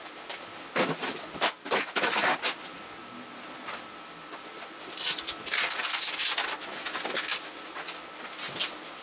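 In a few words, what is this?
paper handling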